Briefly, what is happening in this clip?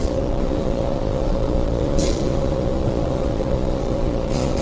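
MTR SP1900 electric train pulling out along a platform behind screen doors, with a low rolling rumble under a steady hum.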